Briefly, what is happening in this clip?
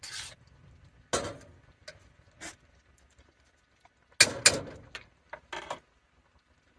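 Cookware clatter: a metal pot set down on a gas stove's grate and a metal spoon put down in a bowl. A scatter of knocks and clinks.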